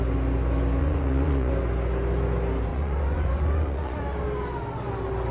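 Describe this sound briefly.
Small electric motors of a toy RC excavator whining as it drives on its tracks and turns.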